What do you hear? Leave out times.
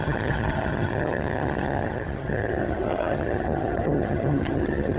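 Rustling and scattered knocks of gear handling as a paintball player shifts behind a bunker and raises a marker, with faint distant voices.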